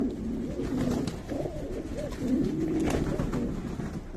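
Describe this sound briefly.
A flock of domestic pigeons cooing, many low voices overlapping without a break.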